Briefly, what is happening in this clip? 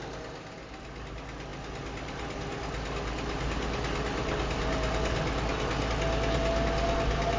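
GE 45-ton diesel locomotive running under way, heard from aboard: a steady low engine rumble with a faint tone that slowly rises in pitch as the train moves along.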